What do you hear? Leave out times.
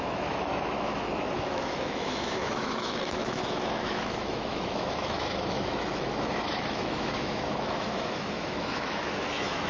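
Steady rumbling roar of a helicopter flying overhead.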